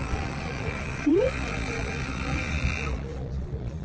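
A steady buzzing hum with several pitches that cuts out about three seconds in, over a low rumble. About a second in, the loudest moment: a toddler's short rising vocal sound.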